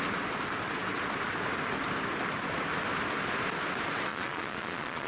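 Steady background hiss with a couple of faint light clicks, one near the start and one about halfway through.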